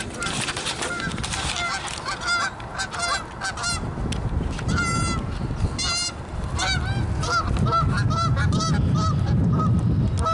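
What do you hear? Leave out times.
Canada geese honking over and over.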